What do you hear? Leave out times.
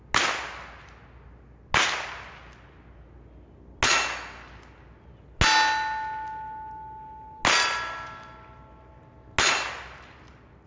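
Two quiet cracks from a bolt-action Ruger Precision Rimfire .22 LR fired through an AB Suppressors MELB-P integrally suppressed barrel, with faint clicks between them.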